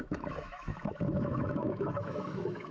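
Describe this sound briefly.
Water churning and gurgling in loud, irregular surges, broken by a few short quieter gaps.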